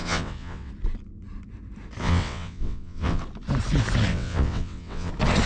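Plastic vapor barrier sheeting crinkling and rustling in irregular bursts under someone crawling over it, loudest near the end.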